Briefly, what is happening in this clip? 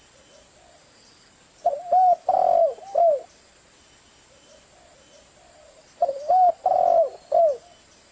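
Spotted dove cooing.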